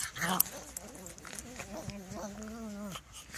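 Pug making a drawn-out grumbling moan for about a second and a half in the middle, with rustling of fur and bedding as a hand plays with it.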